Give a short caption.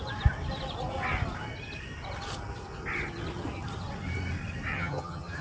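Sparrows chirping over and over in short notes, faintly.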